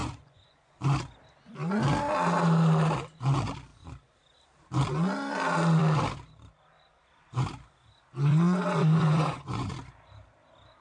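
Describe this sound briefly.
Two male lions roaring.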